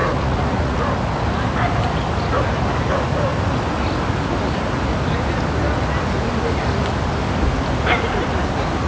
Berlin, at Landwehr Canal - makeshift boat / swans
noon ambience at the canal, a makeshift boat drifting - running its engine occasionally to change position, tourist boat passes by, swans taking off flapping their feet in the water